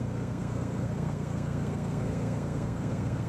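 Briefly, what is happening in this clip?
Caterpillar diesel engine of a 1990s Kenworth logging truck running steadily under way, heard from inside the cab.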